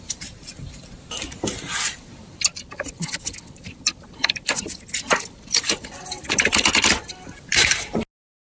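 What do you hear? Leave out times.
Intermittent clicks, light knocks and scrapes of hands working a bicycle brake cable and mechanical disc brake caliper.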